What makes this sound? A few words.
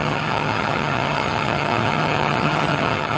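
locomotive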